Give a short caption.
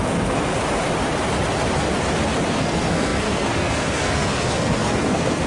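Empty autorack freight cars rolling steadily past on the adjacent track: the continuous rumble and clatter of steel wheels on the rails.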